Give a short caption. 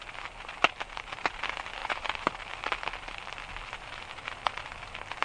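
Rain pattering on a surface: a steady hiss with many irregular sharp drop ticks.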